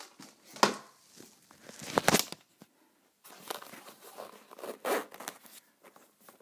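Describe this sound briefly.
Zipper of a hard-shell headphone carrying case being pulled open in a series of short rasping runs.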